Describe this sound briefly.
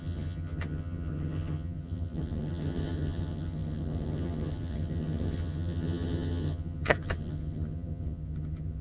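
Rushing air of a paraglider in flight buffeting an action camera's microphone, a loud low rumble that swells and eases in gusts, with a few brief sharp clicks.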